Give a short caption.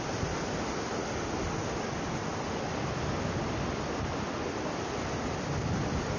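Steady rush of fast-flowing creek water over rocks, an even wash of noise with no breaks.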